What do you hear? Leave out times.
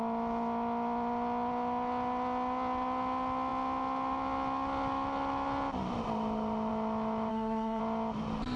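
Boosted Honda Integra DC5's K20 four-cylinder engine pulling hard through the gears.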